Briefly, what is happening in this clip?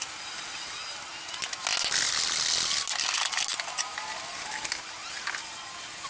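Light metallic clinks and rattles as the dog-bowl stand is handled: the stainless steel bowls and copper pipe fittings knock in the wooden frame.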